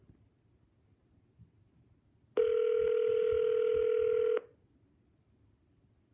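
Telephone ringback tone heard through a speakerphone: a single two-second ring, a steady low tone, starting about two and a half seconds in. This is the line ringing on a transferred call that nobody picks up. Near silence before and after the ring.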